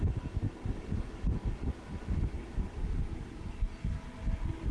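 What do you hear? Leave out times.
Sleeper train carriage running on the track, heard from inside: a steady low rumble and rattle.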